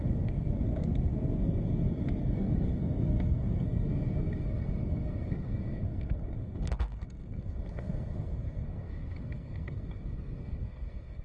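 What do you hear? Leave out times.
Bicycle riding noise.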